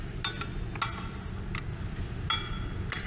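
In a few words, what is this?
metal vessel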